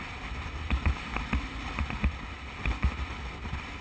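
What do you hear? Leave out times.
Sport motorcycle riding with heavy wind rush on the microphone over the engine.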